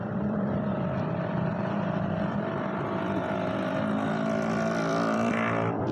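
Motor vehicle engine running steadily close by, its pitch rising gradually as it speeds up, with a short break about five and a half seconds in before it carries on.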